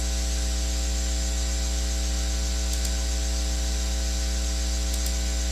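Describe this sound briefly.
Steady, faint low electrical mains hum with a few higher overtones, from the recording chain.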